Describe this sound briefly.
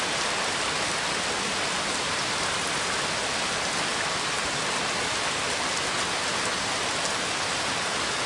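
Steady rain falling, a recorded rain ambience heard as an even, unbroken hiss.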